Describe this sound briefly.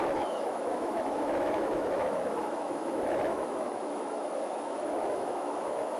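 Aircraft flying over, a loud steady engine noise with a faint low hum running through it.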